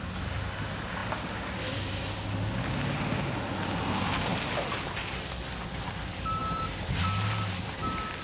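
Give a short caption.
Chevrolet Silverado 3500's 5.7L V8 running as the truck is driven.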